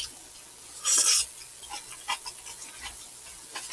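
A person eating noodles with chopsticks: a short slurp about a second in, then quiet mouth noises and a few light clicks of chopsticks on a bowl.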